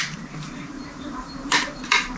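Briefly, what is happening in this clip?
Clear plastic craft-knife blade case being opened and handled: a handful of sharp plastic clicks and clacks.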